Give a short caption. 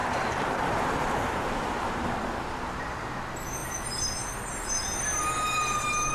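City street traffic.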